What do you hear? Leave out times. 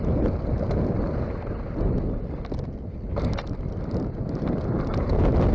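Wind buffeting the microphone of an action camera riding on a mountain bike descending a gravel trail, mixed with sharp knocks and rattles from the bike over the rough ground.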